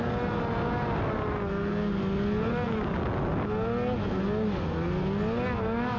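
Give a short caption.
2018 Polaris Pro RMK 800's two-stroke twin engine breathing through a GGB mountain can exhaust, revving up and down over and over as the sled carves through deep powder.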